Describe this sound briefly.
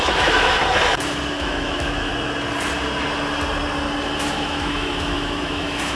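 Wet-dry vacuum running steadily, its hose sucking soapy foam and wet grime off a car's bare metal floor pan.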